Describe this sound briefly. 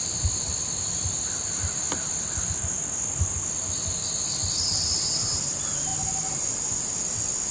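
Steady chorus of insects shrilling in several high, unbroken bands.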